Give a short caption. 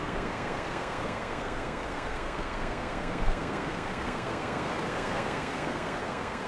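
Ocean waves on the shore.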